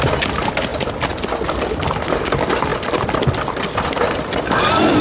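Scattered soft clicks and rustling, like footsteps and horse hooves on paving, with a louder sound swelling up near the end.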